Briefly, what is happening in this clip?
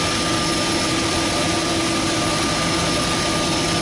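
DHC-3 Otter floatplane's engine and propeller running steadily while water taxiing, heard from inside the cockpit.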